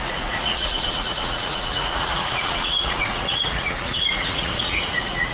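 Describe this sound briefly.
Forest ambience.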